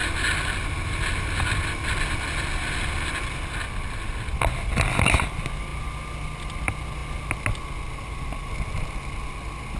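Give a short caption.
Yamaha Vino 125 scooter's engine running at cruising speed with steady road and wind noise, heard from the scooter itself.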